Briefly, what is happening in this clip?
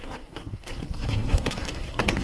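Mountain bike ridden over a rough, stony trail: wind rumbling on the microphone.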